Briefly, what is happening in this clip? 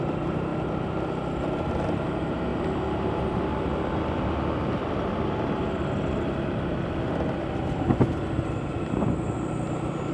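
Motorbike engine running steadily while riding through road traffic, with a low hum and road noise.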